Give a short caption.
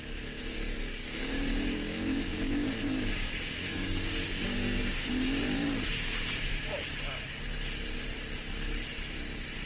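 KTM enduro dirt bike engine under way.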